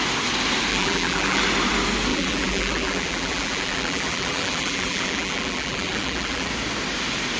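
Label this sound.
rain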